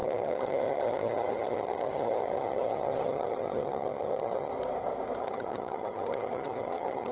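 Battery-powered G-scale model locomotive running with a steady whir from its motor and gearbox, its wheels and the loaded log wagons rolling over the track with many small clicks from the rail joints and points.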